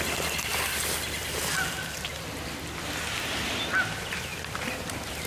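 Turkey clucks: three short, faint calls about two seconds apart, with a few light ticks of brush in between.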